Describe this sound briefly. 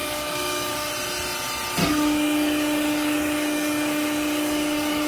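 Vertical hydraulic textile baler's hydraulic pump motor running with a steady electric hum.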